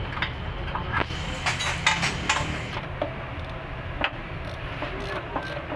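Hand ratchet wrench clicking and metal tools clinking as bolts are undone on a Honda City's rack-and-pinion steering gear during teardown. A few sharp metal clinks in the first three seconds give way to lighter, quick ratchet clicks near the end.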